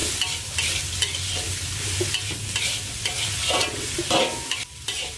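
Metal spatula scraping and tossing dried shrimp, chilies and tomato around a metal wok in repeated irregular strokes, with the food sizzling as it fries. A low steady hum runs underneath.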